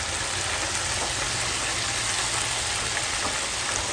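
Whole flour-coated squid deep-frying in a small Winco electric deep fryer: the hot oil sizzling and bubbling steadily.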